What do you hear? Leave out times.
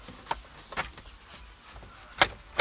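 Plastic dashboard trim panel of a Suzuki DA64V minivan being pulled off by hand: a series of short clicks and knocks from its clips and plastic.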